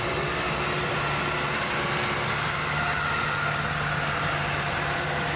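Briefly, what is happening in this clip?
Kubota tracked combine harvester's diesel engine running steadily as the machine drives through the field.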